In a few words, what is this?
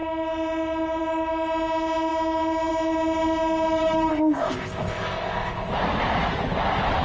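train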